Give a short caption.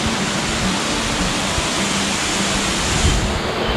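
Waterfall pouring, a steady rush of water.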